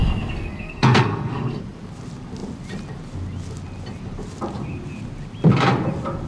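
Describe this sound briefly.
Outdoor rural ambience with bird calls, broken by a few sharp knocks.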